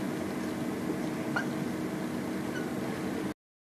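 Whiteboard marker writing digits, with faint strokes and a short squeak about one and a half seconds in, over low room tone; the sound cuts off to silence near the end.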